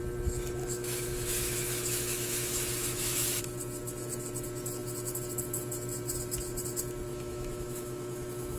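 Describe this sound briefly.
Steady electrical hum in a small room, with faint scratching of a paintbrush dabbing paint onto a small ball.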